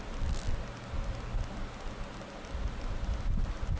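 Ground firework fountain (a 4-in-1 fountain) spraying sparks with a steady rushing noise, over uneven low rumbles of wind on the microphone.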